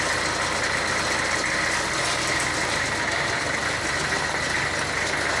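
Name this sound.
tractor engine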